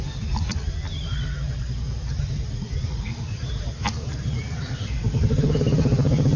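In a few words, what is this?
engine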